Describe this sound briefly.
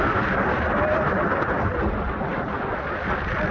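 Steel roller coaster train running at speed on its track, a steady rumble under heavy wind rushing across the microphone.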